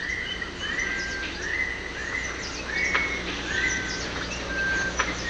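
Tropical rainforest ambience: a bird repeats a short whistled note about twice a second, each note rising and then holding, at slightly varying pitch. Fainter high chirps and a few sharp ticks sound over it.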